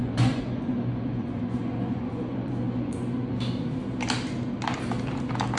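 Metal dental hand instruments clicking and clinking a few times: once about half a second in, then several in quick succession later on. A steady low hum runs underneath.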